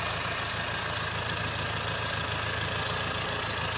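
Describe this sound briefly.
Toyota Land Cruiser hardtop's engine running at low, steady revs as it crawls down a steep mud bank. There are a few light knocks along the way.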